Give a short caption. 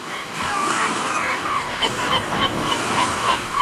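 Ocean waves washing steadily, with birds calling over and over above the surf.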